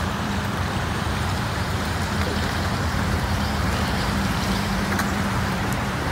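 A creek running over rocks: a steady rush of water, with a low steady hum underneath.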